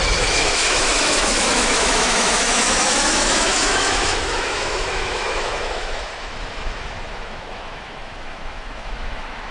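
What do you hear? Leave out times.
Jet airliner flying low overhead as it comes in to land at the airport.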